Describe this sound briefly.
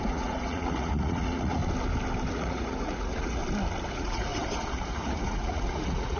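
Shallow river water flowing with a faint, steady rushing and rippling.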